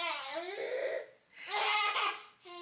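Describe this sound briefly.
A baby laughing out loud in about four high-pitched bouts, with short breaks between them.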